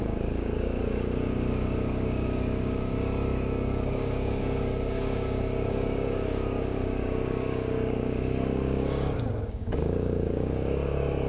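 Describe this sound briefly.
ATV engine running hard at high, steady revs with the differential locked.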